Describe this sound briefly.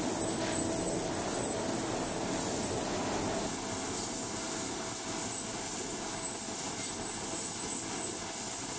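Steady machinery noise of a crab-processing line, with conveyors and stainless processing machines running, and a steady high-pitched whine over it.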